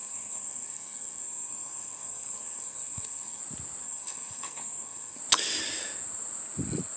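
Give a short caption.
A steady, unbroken high-pitched insect trill, typical of a cricket.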